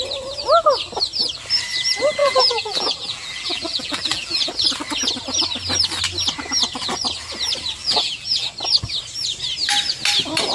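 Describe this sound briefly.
Chicks peeping in a dense, continuous chorus of short high chirps.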